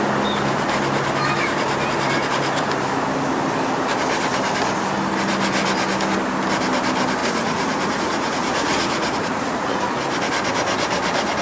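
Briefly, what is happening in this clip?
A soft pastel stick rubbing and scratching across sketchbook paper in continuous back-and-forth strokes, a dry papery scrubbing sound.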